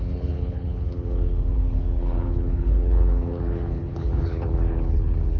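Steady engine drone: a deep low rumble under a held hum that keeps the same pitch throughout.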